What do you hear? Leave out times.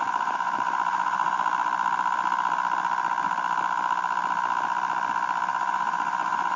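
Homemade pulse motor running at speed, its plastic rotor with neodymium magnets driven by a ferrite-core coil switched by a reed switch, giving a steady high hum.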